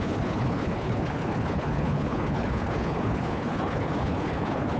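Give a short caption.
Steady city street ambience of road traffic, a continuous wash of passing vehicles.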